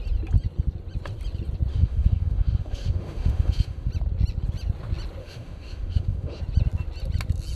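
Wind buffeting the microphone on an open boat at sea, with faint high chirps repeating in the second half and a couple of sharp clicks near the end.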